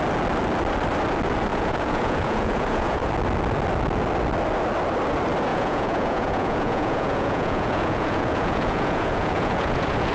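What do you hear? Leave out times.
Go-kart engine running hard, heard loud and close from an onboard camera, its note wavering up and down with the throttle, mixed with wind rushing over the microphone.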